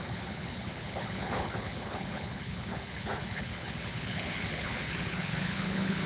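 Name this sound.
motorcycle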